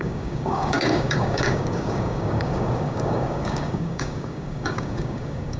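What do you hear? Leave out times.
Scattered small clicks and taps of needle-nose pliers on a metal clip and a gasket as the gasket is worked loose from a small engine's carburetor mount.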